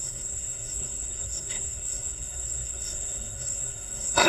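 Crickets chirring in one continuous high-pitched trill. A short burst of voice comes near the end.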